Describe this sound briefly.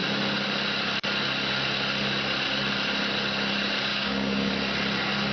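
Ultrasonic drilling machine running steadily, its vibrating horn and tool boring into a glass block through abrasive slurry. A continuous loud hum carries steady high-pitched tones above it.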